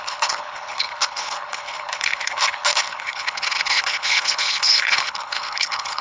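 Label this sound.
drill press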